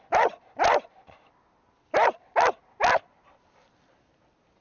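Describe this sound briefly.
A dog barking.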